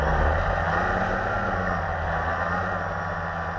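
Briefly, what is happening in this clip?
Blade 350QX quadcopter's electric motors and propellers running, heard from the camera mounted on it, the hum wavering up and down in pitch as the motors keep adjusting their speed.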